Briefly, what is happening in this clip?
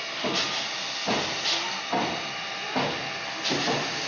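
Class 52 steam locomotive standing with steam hissing, while it is turned on a turntable.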